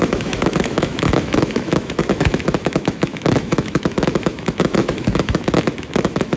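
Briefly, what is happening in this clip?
Fireworks display.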